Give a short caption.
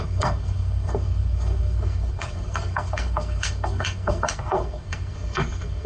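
Scattered small clicks and taps of a hand screwdriver and metal hardware as the screws of a drawer pull are tightened into a drawer front, over a low steady hum.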